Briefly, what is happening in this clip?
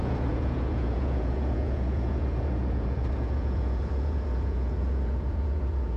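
Kartar 3500 G combine harvester's diesel engine and threshing machinery running steadily, a deep drone.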